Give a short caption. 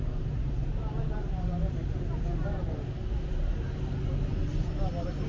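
Street ambience of a busy pedestrian shopping street: passersby talking over one another, over a steady low rumble of traffic.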